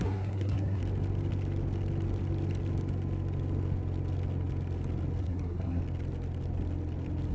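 Touring motorcycle running steadily at cruising speed, its engine a constant low drone under road and wind noise.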